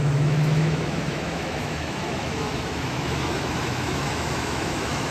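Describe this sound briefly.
Steady city road traffic noise with cars passing.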